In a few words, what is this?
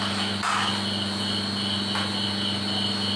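insect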